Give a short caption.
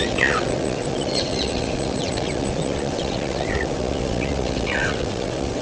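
Bushveld daytime ambience: scattered short bird calls over a steady low background hiss.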